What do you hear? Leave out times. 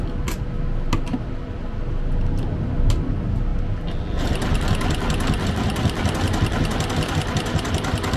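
Domestic sewing machine stitching through layered fabric in several short runs, stopping and starting with quieter pauses between runs.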